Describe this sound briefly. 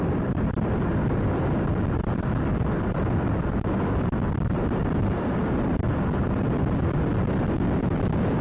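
Loud, steady wind rush over the microphone while riding a small motorcycle along a road, with the bike's engine and tyre noise underneath.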